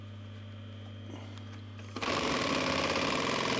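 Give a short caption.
Industrial sewing machine stitching a seam in runs.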